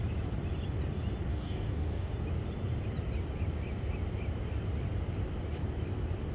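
Steady low outdoor rumble, like wind on the microphone or distant traffic, with a short run of faint high bird chirps about three seconds in.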